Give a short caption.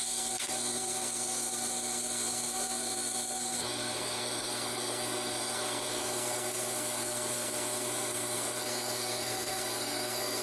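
Arc welder running on the turbo manifold.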